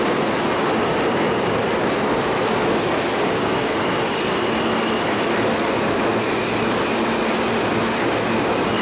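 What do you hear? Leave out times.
New York City Subway R160 train pulling into the station alongside the platform.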